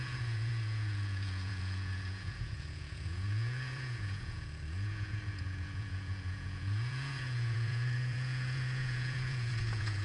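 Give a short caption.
Ski-Doo snowmobile engine heard from the rider's seat.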